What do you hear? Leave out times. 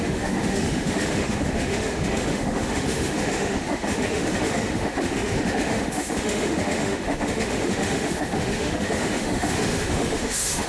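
Electric-locomotive-hauled express train of LHB coaches passing close at speed. It swells as the locomotive arrives.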